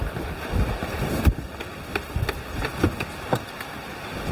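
Heavy rain pouring down, heard from inside a car with a door open, with a few sharp knocks and taps around the door.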